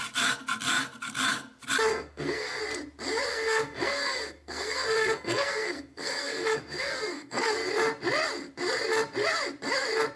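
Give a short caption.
Coarse rasp shaping a wooden hammer handle.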